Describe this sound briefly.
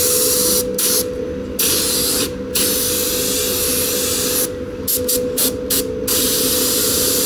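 Mini gravity-feed spray gun spraying primer: a spray hiss that stops and starts in many short bursts.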